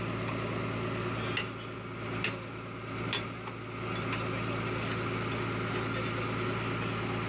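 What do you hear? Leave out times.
Heavy diesel engines of an asphalt paver and a dump truck running steadily as the truck tips its asphalt into the paver's hopper.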